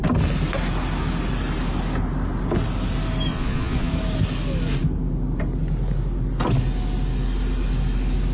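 Power window motors of a 2002 Jaguar XJR running three times, each whir starting with a click and lasting about two seconds, with a steady low hum underneath.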